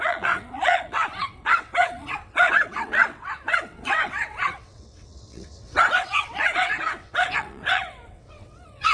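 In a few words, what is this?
dog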